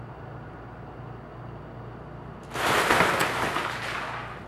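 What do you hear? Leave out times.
A cat racing through a fabric play tunnel.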